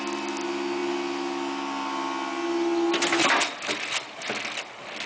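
Level crossing barrier drive humming steadily as the booms rise, cutting off about two and a half seconds in when the barriers reach the raised position. A few knocks and rustles follow.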